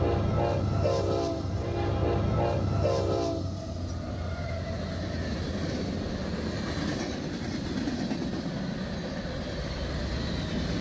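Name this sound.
freight train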